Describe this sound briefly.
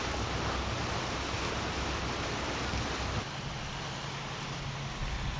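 Fishing boat underway: its engine drones under wind and the rush of wake water.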